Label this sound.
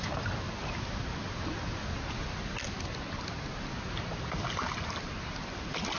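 fish splashing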